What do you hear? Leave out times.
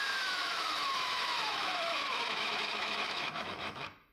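A 775 DC motor driving a 3D-printed gearbox with herringbone gears, freshly greased, run in three spells on a speed controller.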